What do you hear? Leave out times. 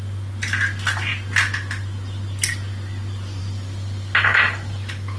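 Short crackles and taps of broken eggshell halves being handled and set down in a small dish.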